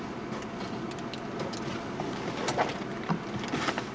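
Steady low noise inside a car, with a few soft clicks and rustles of things being handled in the front seat.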